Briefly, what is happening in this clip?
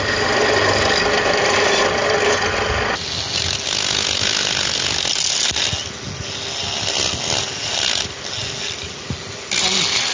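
A drill bit boring into a block of wood.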